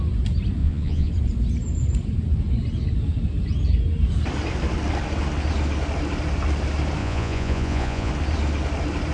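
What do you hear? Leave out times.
Outdoor ambience with birds chirping faintly over a low rumble.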